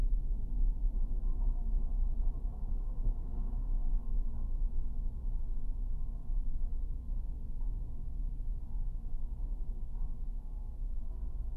abandoned metallic tower with lamp. geophone recording - low frequencies
14 August 2022, 18:10